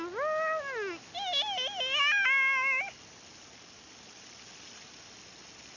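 A young child's voice making pretend car-engine noises: a long note gliding up and down in pitch, then a run of wavering, warbling notes that stop about two and a half seconds in, leaving only faint background.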